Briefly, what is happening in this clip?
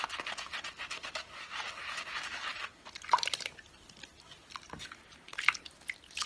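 Makeup brush bristles scrubbed quickly back and forth over a wet silicone brush-cleaning pad, a fast steady brushing rasp.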